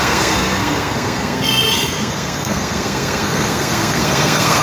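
Steady street traffic noise, with a brief high-pitched tone about two seconds in.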